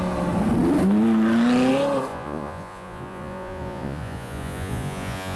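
BMW M6's V10 with a Valvetronic exhaust accelerating hard away, the revs climbing in a gear about a second in. The engine then fades quickly as the car pulls off into the distance.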